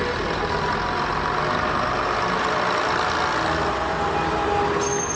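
Diesel multiple unit's engine running steadily as the train pulls away.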